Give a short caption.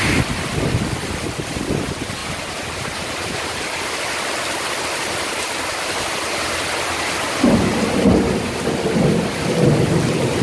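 Heavy rain pouring down on concrete, lawn and a porch roof, a steady dense hiss.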